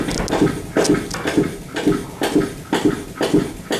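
Barber chair's hydraulic foot pump being pumped to raise the chair: a run of soft, even knocks, about three a second.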